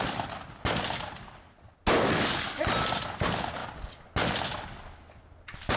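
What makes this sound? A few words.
rifle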